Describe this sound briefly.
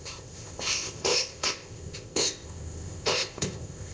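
A metal utensil clanking and scraping against a large steel tantuni pan as the cook turns the meat.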